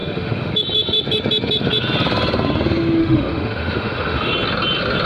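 Street traffic heard from a moving motorcycle: a steady engine and road rumble, with a high-pitched vehicle horn beeping in rapid series, once at the very start and again about half a second in.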